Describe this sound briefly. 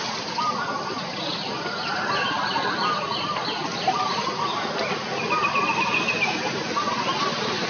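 Forest ambience.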